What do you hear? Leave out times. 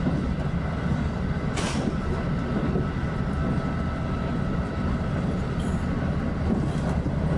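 Limited express train running at speed, heard from inside the passenger car: a steady rumble of wheels on rail.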